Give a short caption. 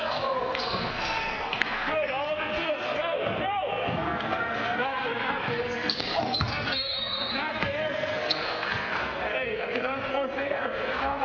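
A basketball bouncing on a gym's hardwood floor during live play, with sharp impacts throughout, over a steady mix of indistinct voices from players and spectators in the hall.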